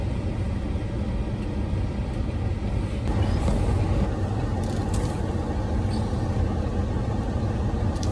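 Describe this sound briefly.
A car's air-conditioning blowing hard into the cabin.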